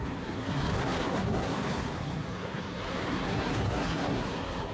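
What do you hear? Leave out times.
Wind blowing over the microphone, with small waves washing against a rocky shoreline.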